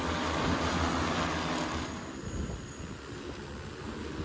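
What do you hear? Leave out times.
Large multirotor drone's propellers running in a steady, loud hum of several pitches, carrying the weight of a child hanging from its frame.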